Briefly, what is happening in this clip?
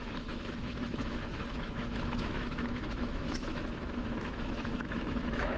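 Steady rushing and rumble of a mountain bike being ridden along a dirt trail.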